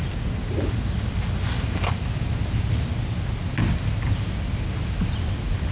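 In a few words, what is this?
outdoor ambience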